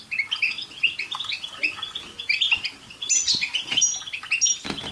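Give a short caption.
Several European goldfinches singing together: a dense, unbroken twittering of quick chirps, with a few high, thin notes scattered through it.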